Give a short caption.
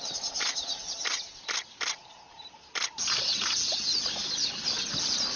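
Outdoor wildlife ambience: a dense, continuous high-pitched chirping chorus.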